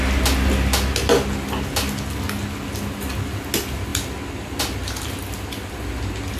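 Metal ladle stirring chicken soup in a stainless steel pot, clinking irregularly against the pot's side, with one louder clink about a second in, over a steady low hum.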